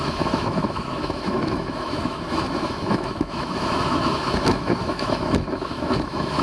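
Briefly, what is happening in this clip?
Dog sled running along a trail behind its team: a steady rushing scrape from the moving sled, peppered with small knocks and bumps, with wind on the microphone.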